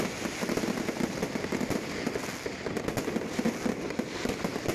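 Fireworks and firecrackers going off in a dense, continuous string of sharp bangs and crackles, many pops a second.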